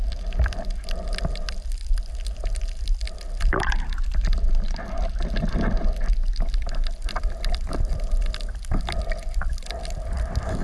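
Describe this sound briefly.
Seawater sloshing and gurgling around a diver, with scattered knocks and a few louder thumps.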